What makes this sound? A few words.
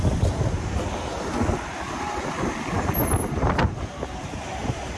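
traffic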